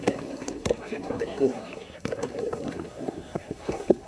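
Indistinct voices of cricket players calling out, with a few sharp knocks in between.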